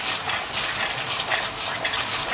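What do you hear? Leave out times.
Thick onion-tomato masala sizzling and crackling as it fries in ghee in a pan, with a wooden spatula stirring and scraping through the paste. It is the bhuna stage, the masala being fried down until the ghee separates.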